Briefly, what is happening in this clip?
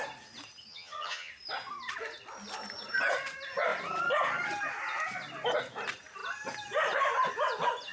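A pack of kennelled street dogs barking and yelping over one another.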